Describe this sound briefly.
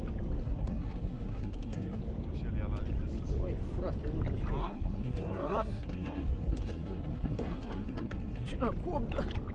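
Steady low rumble of wind and water aboard a boat, with scattered knocks and clicks of fishing gear and faint, muffled voices.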